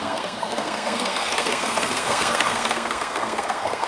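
Model train running past on the layout: its small electric motor whining and the wheels clicking rapidly over the track, louder as it comes close and easing slightly near the end.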